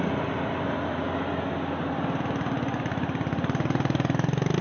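Yanmar YH850 combine harvester's diesel engine running steadily as the tracked machine drives along a dirt track. Near the end a motorcycle engine comes in, getting louder and changing pitch.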